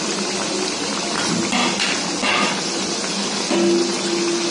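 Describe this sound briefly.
Hot oil sizzling steadily as pieces of dal batti deep-fry golden brown in a steel kadhai.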